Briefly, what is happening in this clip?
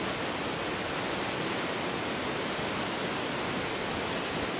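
Waterfall: falling water rushing in a steady, unbroken roar of even loudness.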